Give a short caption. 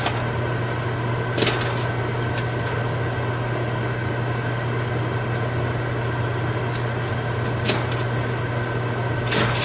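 A steady appliance hum with a faint high whine, broken by a few brief crinkles and taps of aluminium foil as frozen plantain pieces are pulled apart and set down on a foil-lined baking pan.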